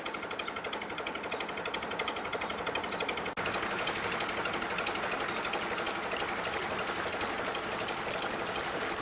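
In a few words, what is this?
water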